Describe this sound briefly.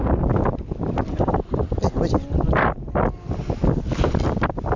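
Wind buffeting the microphone in irregular gusts on a small fishing boat at sea, a heavy low rumble throughout.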